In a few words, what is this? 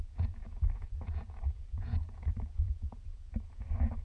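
footsteps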